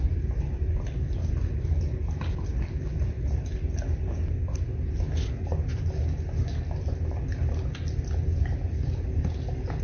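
A malamute and a husky licking at a spoon held out to them: a run of small, irregular wet licking clicks over a steady low hum.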